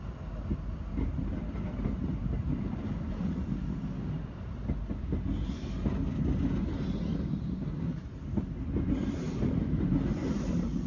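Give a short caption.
InterCity 125 high-speed diesel train pulling away: Mark 3 coaches roll past with a heavy rumble and clattering, squealing wheels.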